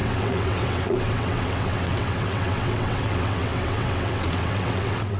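Steady room hum with a few small clicks from a hand tool and screws being worked into the 3D printer's frame parts. The sharpest click comes about a second in, with two fainter ticks later.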